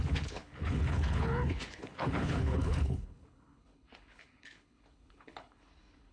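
Heavy stone door grinding and scraping open in three long pushes, stopping suddenly about three seconds in.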